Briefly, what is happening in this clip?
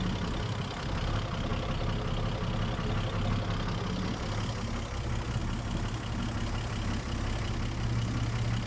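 Gray Marine 140 flathead six-cylinder marine engine started with the key.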